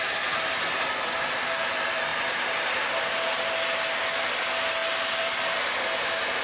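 Electric handheld heat gun blowing steadily, a constant rush of air with a faint steady whine from its motor, as it heats thermoformable carbon composite sheet on a plaster mold.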